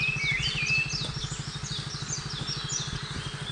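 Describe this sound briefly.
Wild birds singing at dawn.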